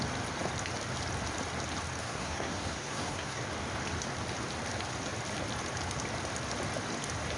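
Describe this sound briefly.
Steady rain falling on a surface, an even wash of sound dotted with many small drop ticks.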